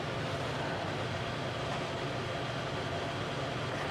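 Steady droning background noise with a faint low hum and no distinct knocks or clicks, like a fan or air conditioner running in the garage.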